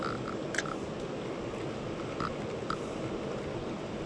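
Fast-flowing river rushing steadily, with a few short high-pitched chirps over it.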